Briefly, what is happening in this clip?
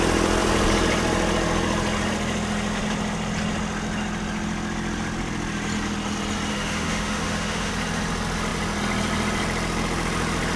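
Kubota B2601 compact tractor's three-cylinder diesel engine running steadily.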